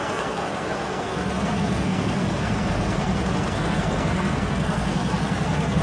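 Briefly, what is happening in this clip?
Busy street traffic and engine noise.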